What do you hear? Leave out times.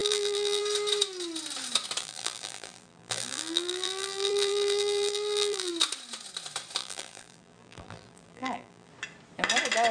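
Small electric blade coffee grinder grinding crisp dehydrated sweet potato sheets into powder, the dry pieces rattling against the blade.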